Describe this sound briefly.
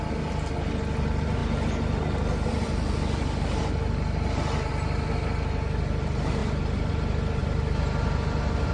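Flatbed tow truck's engine running steadily to drive its winch, hauling a car slowly up the bed: a continuous even mechanical drone with a fixed pitch.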